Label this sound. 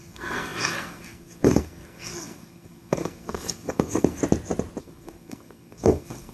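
taps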